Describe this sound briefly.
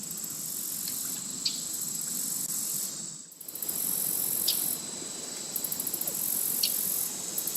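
Woodland insect chorus.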